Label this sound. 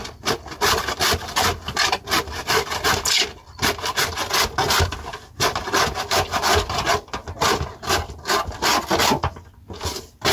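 woodworking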